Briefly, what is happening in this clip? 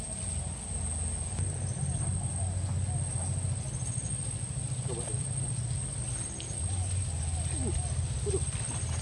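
Riverside outdoor ambience.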